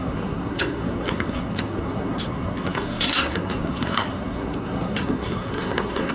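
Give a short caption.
Close-up eating sounds of a person biting kernels off a buttered, steamed corn cob and chewing: scattered crisp bites and wet mouth clicks.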